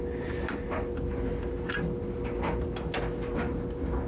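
Plastic and metal parts of an opened cordless-tool battery pack being handled and pulled off, giving several sharp clicks and snaps, the loudest about two-thirds of a second and about three seconds in, over a steady low background hum.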